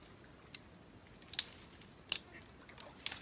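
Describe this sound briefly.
Dry twigs and branches snapping and rustling as they are gathered and broken by hand: a scatter of sharp cracks.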